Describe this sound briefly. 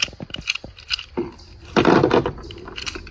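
.45 ACP cartridges being thumbed out of a 1911 pistol magazine one after another, each round clicking free and clinking onto the table.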